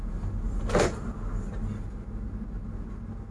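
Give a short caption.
Knocks and thumps from a heavy wooden-framed sofa being handled and its cloth slipcover tucked in.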